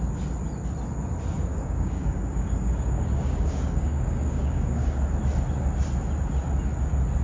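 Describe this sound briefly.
Evening ambience over a tropical forest: a steady high-pitched insect chorus with scattered short bird calls and chirps.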